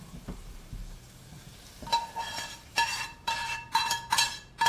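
Butter-fried mushrooms sizzling faintly in a skillet, then a utensil scraping and knocking against the pan as the mushrooms are scraped out onto a plate: about seven ringing knocks, roughly two a second, in the second half.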